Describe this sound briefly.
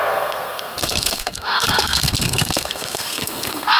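Dense clicking, knocking and rattling of a handheld video camera being handled close to its own microphone while its faulty stabiliser is put right.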